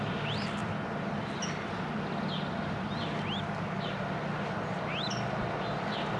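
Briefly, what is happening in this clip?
Small birds chirping repeatedly, short high chirps and quick rising calls, over a steady low hum of outdoor ambience.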